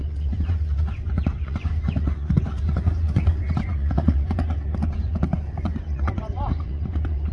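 Hoofbeats of a ridden racehorse galloping on a dirt track: a quick run of dull thuds, loudest about halfway through as the horse passes close, over a steady low rumble.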